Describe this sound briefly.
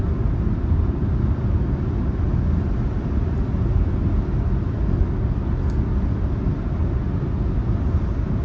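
A car driving at a steady speed: a constant low rumble of road and engine noise that holds even throughout.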